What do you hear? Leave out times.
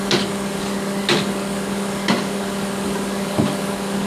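Concrete mixer truck running at its discharge chute, a steady engine hum with a constant low tone.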